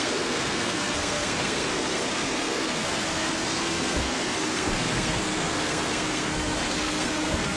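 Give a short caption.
Brushless electric motor and propeller of a ZOHD Dart XL RC plane (Sunnysky 2216 1250KV) humming steadily in flight.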